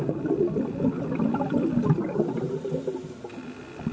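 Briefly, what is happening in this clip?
Scuba regulator exhaust bubbles heard underwater.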